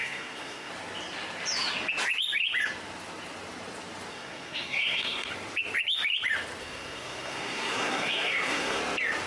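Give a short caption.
Red-whiskered bulbul singing.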